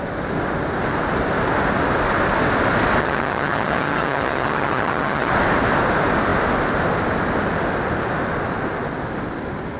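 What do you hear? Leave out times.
Radio-controlled L-39 Albatros model jet in flight, heard from its onboard camera: a steady rush of airflow and motor noise.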